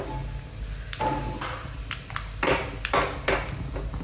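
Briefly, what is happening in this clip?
Mustard seeds and urad dal frying in sesame oil in a small pan: faint sizzling with a scattering of short crackles and pops.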